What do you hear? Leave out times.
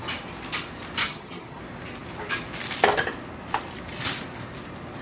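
Kitchen utensils and bakeware being handled: a scattered series of about seven short clinks and knocks.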